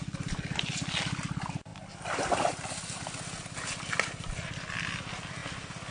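Splashing and rustling of muddy pond water and water hyacinth as hands grope through it, with short louder splashes about two and a half and four seconds in, over a steady low drone.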